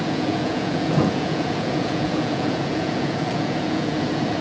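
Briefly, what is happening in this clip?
Steady running noise inside a moving GO Transit bilevel commuter coach: a constant rumble and hum from the wheels on the rails and the car itself.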